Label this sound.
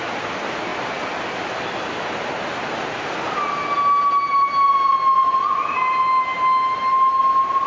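insect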